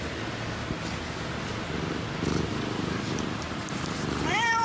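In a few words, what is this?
cat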